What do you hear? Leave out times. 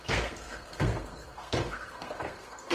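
Footsteps on a wooden floor.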